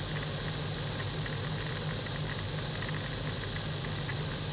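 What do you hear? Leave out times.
Microlight aircraft's engine and propeller running steadily in flight. A loud, unchanging drone has a constant high whine above it.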